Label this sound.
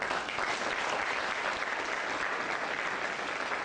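applause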